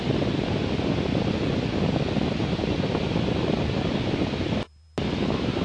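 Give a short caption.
Steady engine, propeller and wind noise of a single-engine Cessna in flight, heard through the cockpit intercom.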